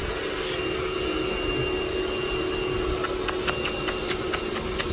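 A steady mechanical hum over a low rumble. From about three seconds in come a run of sharp clicks and taps right at the microphone as a malamute's muzzle nudges the phone.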